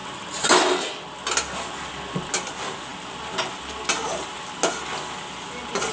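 Metal spoon stirring thick chicken curry in an aluminium kadai: scraping and knocking against the pan about once a second, over a steady sizzle of the reduced gravy.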